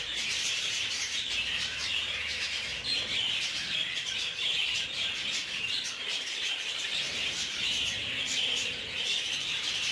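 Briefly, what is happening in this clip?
A flock of budgerigars chattering and warbling without pause, a dense, steady stream of high chirps.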